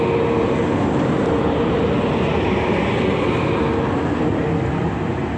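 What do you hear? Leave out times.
DB Class 111 electric locomotive running past close by with its train of n-Wagen coaches: a loud, steady rumble of wheels on rail with a steady hum from the locomotive.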